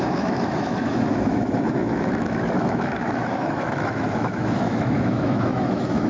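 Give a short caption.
Tank driving on a dirt track: a loud, steady mix of engine and running-gear noise that holds without a break.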